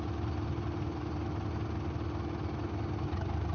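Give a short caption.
Crawler dozer's diesel engine running steadily.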